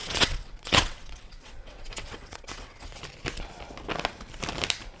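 Paper and plastic packaging rustling and crinkling as it is handled and unfolded, with several sharp crackles.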